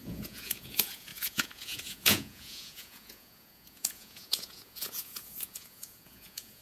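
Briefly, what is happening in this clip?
Soft clicks and shuffling of trading cards being handled.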